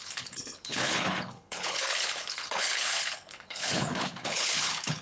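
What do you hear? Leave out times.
Loose rusty scrap metal (bolts, nuts, washers and small parts) being shovelled off a tiled floor and tipped into a plastic bucket.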